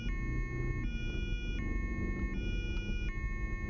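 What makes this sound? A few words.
police siren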